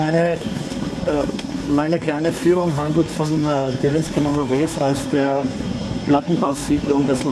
devinska nova ves, nam. rudolfa slobodu
martin leidenfrost at the start of his guided tour through the plattenbausiedlung der slowakischen literatur
Devínska Nová Ves, Slovakia